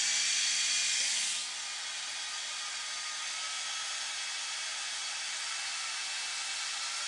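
Hair dryer fan motor and impeller running on a DC bench supply as its voltage is turned up, with a steady rush of air and a faint motor whine. The sound shifts and gets slightly quieter about one and a half seconds in.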